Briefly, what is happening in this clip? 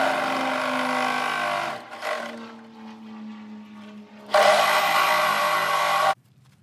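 Power tool cutting through the car body's sheet steel at the bottom of the firewall, its motor pitch shifting as it bites.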